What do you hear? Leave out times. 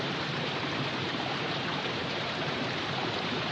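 River water flowing in a steady, unbroken rush.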